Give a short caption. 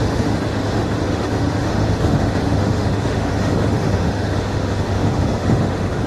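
Yamaha Warrior quad's engine running steadily as it cruises a dirt road, under rough noise from the tyres and wind.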